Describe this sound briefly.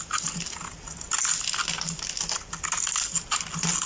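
A utility-knife blade scraping and shaving a bar of soap into crumbles and thin curls.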